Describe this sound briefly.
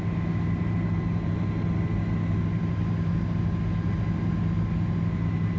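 Helicopter in flight, heard inside the cabin: a loud, steady drone of rotor and engine with a thin, steady high whine.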